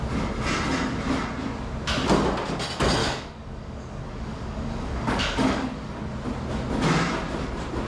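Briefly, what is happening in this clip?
Busy commercial dish room: a dish machine running with a steady low hum, under frequent clattering of dishes, trays and steel ware being handled on stainless steel counters.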